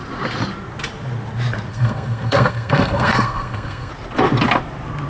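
Hard plastic knocking and clicking as a replacement washer fluid reservoir is pushed and worked up into place behind the fender. The sharp knocks come in a cluster near the middle and a pair near the end.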